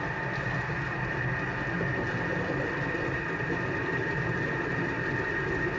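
Thermomix food processor's motor running its blades in reverse, a steady whir with a high whine over it.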